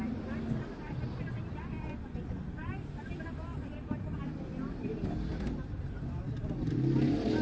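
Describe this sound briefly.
A car driving in town traffic, its engine and road noise a steady low rumble heard from inside the cabin.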